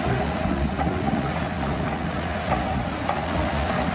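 Shantui crawler bulldozer running steadily under load as it pushes brush, its diesel engine rumbling with a faint clatter from the steel tracks.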